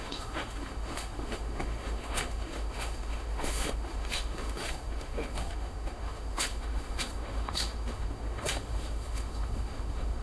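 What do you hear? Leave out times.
Close-miked eating sounds: biting and chewing a folded scallion flatbread wrap, with frequent sharp crackly clicks from the mouth, irregularly spaced.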